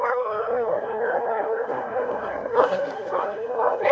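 Several Alaskan malamutes howling together in a long, held chorus of overlapping notes, with short yips and whines breaking in on top.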